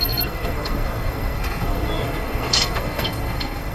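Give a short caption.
A fuel-pump meter sound.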